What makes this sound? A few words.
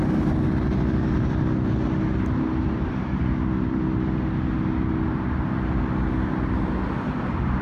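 engine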